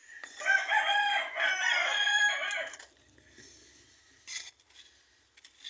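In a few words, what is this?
rooster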